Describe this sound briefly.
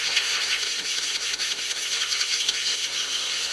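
Forced-air pet dryer running steadily with a constant motor whine, its hose blowing air into a Bedlington terrier's damp coat.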